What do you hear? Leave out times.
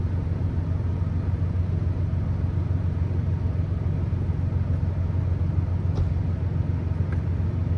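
A motor vehicle's engine idling steadily: an even low hum with a fast, regular pulse that does not change.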